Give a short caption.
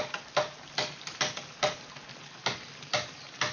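Hammer driving nails into wooden planks.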